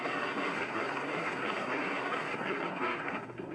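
Nylon spinnaker cloth rustling steadily as the crew haul the sail down in a douse, stopping about three and a half seconds in once the sail is down.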